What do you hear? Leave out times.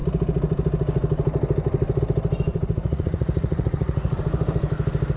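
KTM Duke 200's single-cylinder four-stroke engine running at low, steady revs while the bike is ridden slowly along, with a fast, even exhaust pulse.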